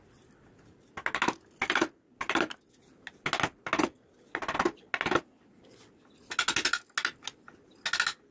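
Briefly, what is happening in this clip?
Steel chisel cutting into teak by hand.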